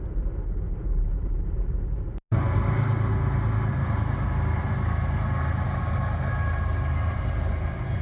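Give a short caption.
Car driving at road speed.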